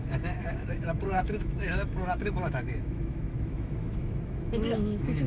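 Steady low rumble of road and engine noise inside a moving car's cabin, with voices talking over it for much of the time.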